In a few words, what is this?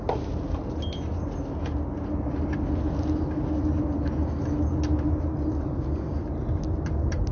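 handling noise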